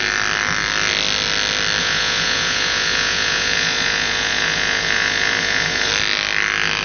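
Electric hair clippers buzzing steadily as their blades clip a sugar glider's fur, preparing the skin around a wound for stitching.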